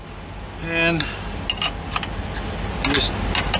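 Open-end wrench clinking against the belt tensioner bolts, a handful of short, sharp metallic clicks spread through the second half, over a steady low rumble.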